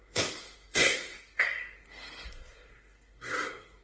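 A man huffing out three sharp, breathy exhalations about half a second apart, then a softer breath about three and a half seconds in, reacting to the heat of a freshly made ball of pounded yam in his hand.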